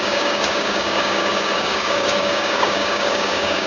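Steady drone of a fishing boat's engine running, heard from inside the cabin.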